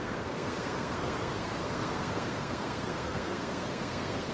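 River water rushing steadily, an even hiss of flowing current with no breaks.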